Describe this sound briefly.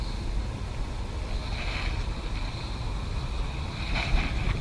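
Wind buffeting the microphone: a steady low rumble, with a few brief, fainter swells of hissing noise over it.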